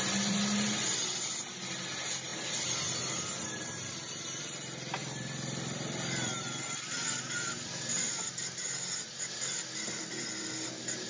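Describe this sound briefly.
Electric angle grinder with a thin cut-off disc cutting stainless steel square tubing: a hissing, high-pitched grinding noise, with short clicks and clinks of the steel tubes being handled.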